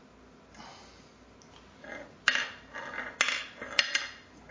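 Crankshaft of a Polaris XLT 600 two-stroke triple being turned by hand in its open crankcase, with sharp metallic clinks as the loose connecting rods swing and knock against the aluminium case. The clinks start about halfway through and come several times a second.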